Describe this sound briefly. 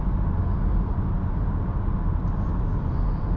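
Steady cabin noise of a Nissan X-Trail e-Power cruising at motorway speed, about 145 km/h: a constant roar of tyre and wind noise with a low, even hum underneath.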